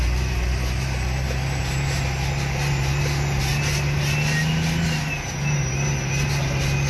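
Heavy truck's engine running steadily under load, heard from inside the cab. Its note climbs slowly, dips briefly about five seconds in, then carries on a little lower.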